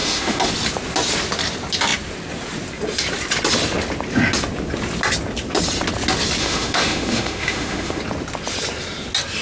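Utensils clinking and scraping against dishes in scattered, irregular sharp clicks over a faint low background.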